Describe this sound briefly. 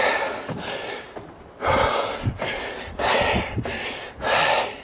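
A man breathing hard from climbing a steep stairway.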